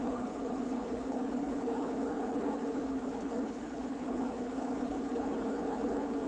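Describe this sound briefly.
HO scale model electric trains running on the layout, giving a steady whirring hum of small motors and wheels on the rails.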